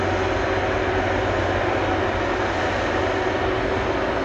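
Airbus Beluga XL's two Rolls-Royce Trent 700 turbofan engines running at low power while the aircraft taxis before take-off: a steady jet engine noise with a few held tones.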